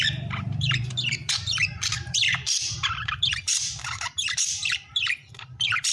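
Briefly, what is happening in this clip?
Pet budgerigars chirping and chattering, a near-continuous stream of short, quick, high calls and squawks.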